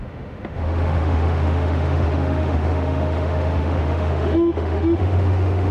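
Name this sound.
tractor engine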